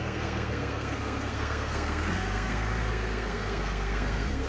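Komatsu forklift engine running close by, with its low note shifting and growing heavier about two seconds in.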